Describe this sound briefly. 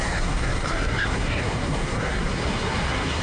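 Birds calling.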